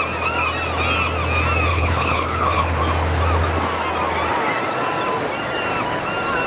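A large flock of gulls calling over and over in repeated arching cries over the wash of water. Under them a fishing boat's engine hums low and steady, then stops about four seconds in.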